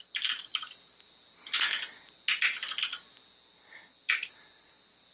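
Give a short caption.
Typing on a computer keyboard: runs of quick keystrokes with short pauses between them, as a terminal command is typed out and entered, with a few single louder key presses.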